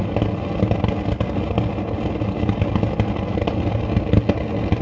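Gas stove burner running on high under a metal tin of melting candle wax: a steady rumble with irregular ticks and pops.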